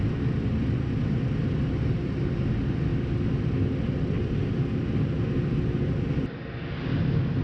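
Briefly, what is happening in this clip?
Case Puma 240 CVX tractor's six-cylinder diesel engine running steadily under way, a low drone heard inside the cab.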